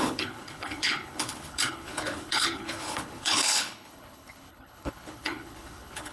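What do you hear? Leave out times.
Metal clinks and knocks of a wrench and loose steel hub parts being worked on a spoked moped wheel hub.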